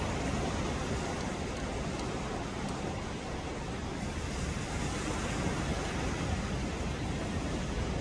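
Surf washing ashore mixed with wind on the microphone, a steady even rush with no clear engine note; it cuts off abruptly near the end.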